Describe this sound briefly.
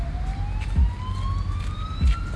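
A siren wailing.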